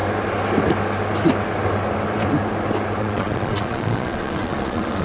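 A steady low hum, with scattered light clicks and knocks from tools and plastic toolboxes being handled and put away.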